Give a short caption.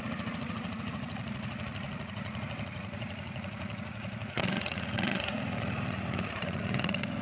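ATV engines running and revving under load as the quads push through tall grass and brush, with a few knocks along the way.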